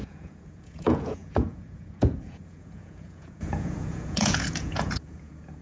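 Kitchen knife slicing through a block of canned ham, tapping the cutting board three times about half a second apart. About a second later comes a squeeze bottle of mustard squirting for about a second and a half.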